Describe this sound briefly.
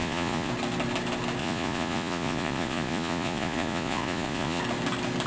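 Electric treadmill running with its motor humming steadily and the belt turning, over quick light taps of a small dog's paws on the moving belt.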